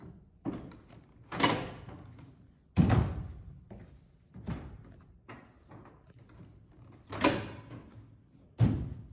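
Folding seats of retractable bleachers being knocked down one after another: four loud bangs with a short ring after each, with lighter knocks of footsteps on the risers in between.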